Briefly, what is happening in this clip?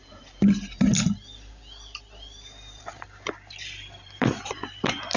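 Sharp clacks and knocks from a small piece of door hardware handled close to the microphone, in two clusters.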